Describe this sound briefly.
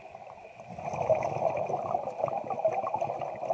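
Scuba diver breathing through a regulator underwater.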